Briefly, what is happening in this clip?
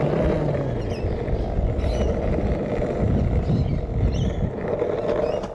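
Skateboard wheels rolling over rough asphalt.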